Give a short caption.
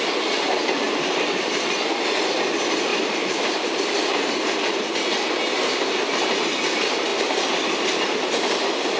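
A JR Freight EF210 electric locomotive and a long container train pass close by on curved track.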